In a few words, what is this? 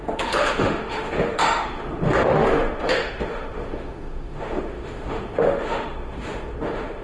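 motorcycle bodywork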